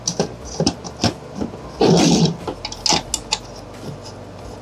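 Light clicks and knocks of metal and plastic parts as a clamp-on ultrasonic flow meter mounting frame is screwed into place on its spacer bar, with a short rasping scrape about two seconds in.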